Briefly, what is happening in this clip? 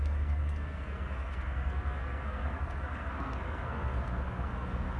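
A steady low rumble with a faint hum and hiss over it, with no distinct events.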